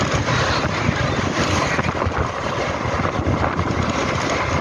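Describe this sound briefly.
Motor scooter engine running while riding along a street, with wind noise on the handlebar-mounted camera's microphone.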